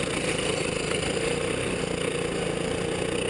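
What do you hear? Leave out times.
Go-kart engine running steadily, heard on board the moving kart. The pitch shifts slightly now and then but never rises or falls sharply.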